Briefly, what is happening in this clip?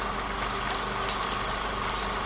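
A steady electrical buzz and hiss, a static-noise effect, with a few faint crackles.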